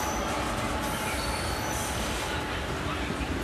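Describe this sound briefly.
A MEMU train pulling slowly out of a station, its wheels rumbling on the rails, heard from the open doorway.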